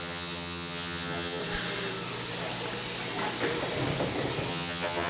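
Dental suction tube hissing steadily as it draws air and saliva from the patient's mouth during a tooth extraction, with a few brief irregular noises about four to five seconds in.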